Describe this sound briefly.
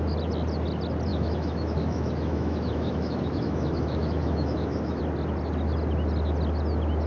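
Pacific surf breaking and washing on a sandy beach.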